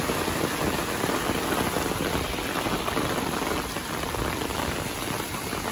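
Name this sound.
rain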